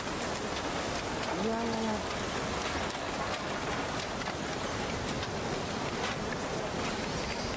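Steady, dense rushing of tsunami floodwater churning with debris. A short voiced cry rises over it about one and a half seconds in.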